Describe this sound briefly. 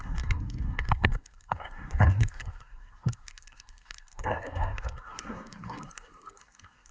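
Sound picked up by a camera held just under the sea surface while snorkeling: muffled water sloshing, with irregular low thumps and sharp clicks as the camera moves through the water.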